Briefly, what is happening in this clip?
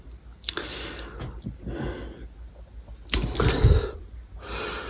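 Breathing close to the microphone: several soft breaths in a row, with a couple of brief handling clicks.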